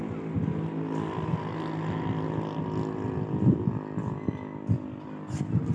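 A motor or engine running steadily, a low droning hum, with irregular low thumps on the microphone.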